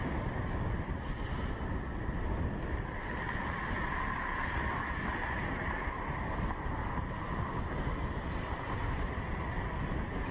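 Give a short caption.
Motor scooter riding along at road speed, heard from a helmet-mounted camera: heavy wind rumble on the microphone over the engine and tyre noise.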